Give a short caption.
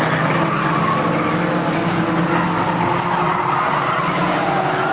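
Banger stock car engines racing on an oval, several running at once and revving up and down as the cars lap and pass.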